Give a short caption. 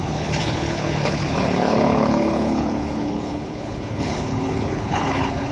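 Street traffic going by.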